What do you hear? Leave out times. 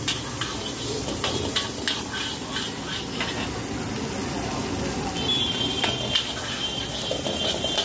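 Metal spatula scraping and clanking against a large iron wok as fried rice is tossed and stir-fried, over a steady sizzle.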